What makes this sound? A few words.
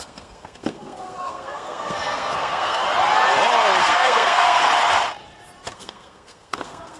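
tennis ball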